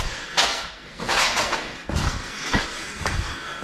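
Handling noises from a removed car rear seat being carried and set down: scuffing and rustling with a few dull thumps at irregular moments.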